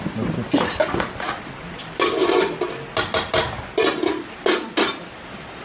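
Metal forks and a serving spoon clinking against plates and a steel cooking pot as a meal is served and eaten. Most of the clinks come as a quick run of about a dozen sharp knocks in the middle.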